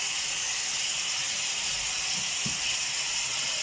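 Cauliflower and sausages frying in a pan: a steady sizzle, with a faint soft knock about two-thirds of the way through.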